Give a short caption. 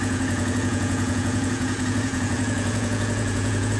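Honda CB500's parallel-twin engine idling steadily through an IXIL Xtrem aftermarket silencer fitted with its dB-killer baffle. The engine is a freshly installed replacement on its first run.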